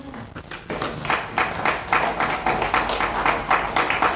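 Audience applauding, the clapping swelling over the first second.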